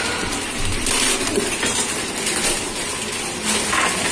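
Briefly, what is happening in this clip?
Hot cooking oil sizzling steadily as food fries in it, with a few sharp clicks and clinks scattered through.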